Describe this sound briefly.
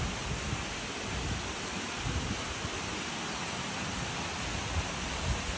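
Stream water rushing steadily, an even hiss.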